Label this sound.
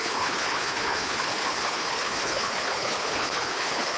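stream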